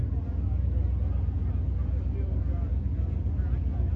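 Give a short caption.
Drag race cars idling at the starting line: a steady, loud, low engine rumble, with crowd chatter over it.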